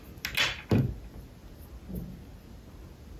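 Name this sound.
plastic toy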